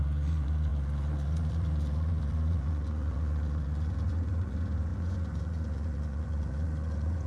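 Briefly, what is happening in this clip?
Boat's outboard motor running steadily, heard from aboard as a low drone.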